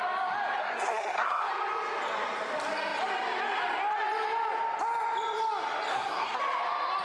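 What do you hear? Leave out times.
Sneakers squeaking repeatedly on a hardwood gym floor, with a basketball being dribbled and voices echoing around the gym.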